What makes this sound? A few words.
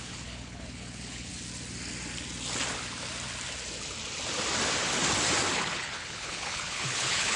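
waves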